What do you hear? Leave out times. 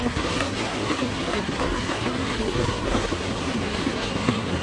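Water rushing and splashing along the sides of a fast-moving fishing kayak's hull, with wind buffeting the microphone.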